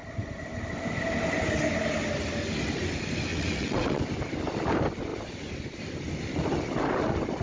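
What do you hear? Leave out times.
A freight train of tank wagons behind an electric locomotive passing close by at speed.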